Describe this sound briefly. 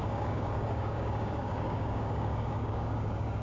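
Steady engine and road noise inside a GMC pickup's cab at highway speed while it tows a loaded trailer: a strong low drone under an even rushing haze.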